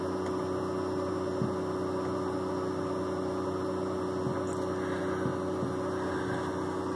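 A 1930s Zenith vacuum-tube farm radio humming steadily with a faint hiss, just after being switched on: the tubes are warming up and no station has come in yet.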